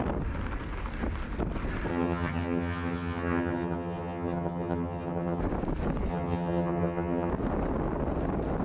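Wind buffeting the microphone while riding an electric mountain bike on a rough trail: a steady rush of air with tyre and bike rattle underneath and scattered sharp clicks and knocks.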